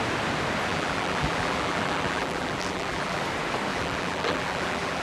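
Steady outdoor rushing noise, with a faint tick near the middle and another about four and a half seconds in.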